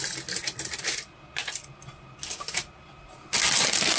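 Plastic model-kit sprues in clear bags clicking and rattling as they are handled and set down, in three short bursts with a single sharp click between them. Near the end a plastic bag is picked up and crinkles loudly.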